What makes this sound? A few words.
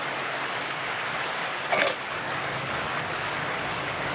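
rain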